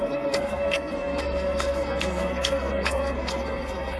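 Even, sharp ticking at about two ticks a second over a low steady hum and a faint steady tone, inside a car.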